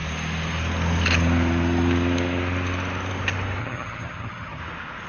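A motor vehicle's engine passing close by, its hum growing to its loudest about one and a half seconds in and then fading away, the pitch dropping slightly as it goes.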